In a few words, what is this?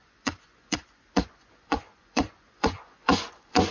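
hatchet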